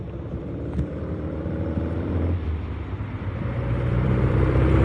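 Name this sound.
car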